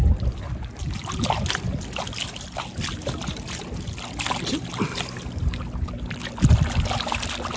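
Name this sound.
wind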